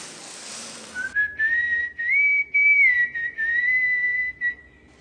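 A person whistling one long, wavering note that slides slowly upward, then holds steady with small dips and fades out near the end. Before it starts there is about a second of faint background hiss.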